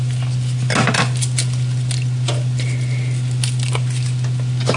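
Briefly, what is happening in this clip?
Scattered sharp metallic clicks and clinks as a metal garlic press is handled and loaded with a garlic clove.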